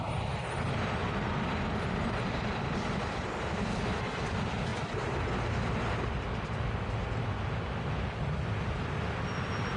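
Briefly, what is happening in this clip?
City transit buses driving past in street traffic.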